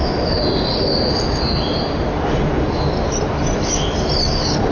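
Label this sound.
chirping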